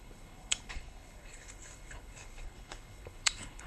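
Close-up eating sounds: a mouthful of spicy shrimp salad being chewed, with scattered sharp clicks and smacks, the loudest about a second in.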